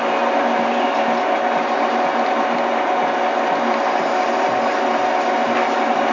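TV-4 'Shkolnik' school metal lathe running under power while turning a peg, its spindle and gears giving a steady hum with a whining tone.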